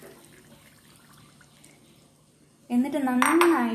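Pomegranate juice poured from a bowl onto a plate of powdered sugar, a faint liquid pour. About three seconds in, a voice begins.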